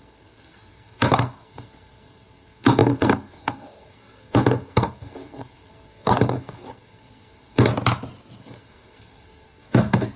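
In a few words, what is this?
highlighter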